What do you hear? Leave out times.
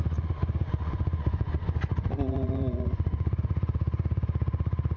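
Mahindra Mojo 300's single-cylinder engine running steadily under way on a dirt track, with a fast, even pulse.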